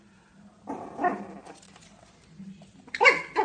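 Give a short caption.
Yorkshire terrier puppy barking in short yaps, singly and in quick clusters, about eight bursts in all.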